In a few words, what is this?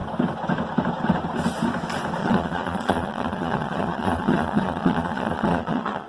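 stirring liquid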